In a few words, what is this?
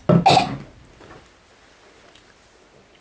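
cough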